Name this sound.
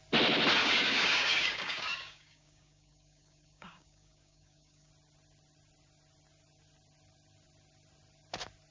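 crash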